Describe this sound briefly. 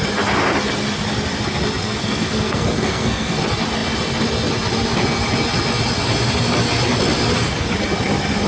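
Motorcycle riding at speed: a steady rushing rumble of engine, wind and road noise.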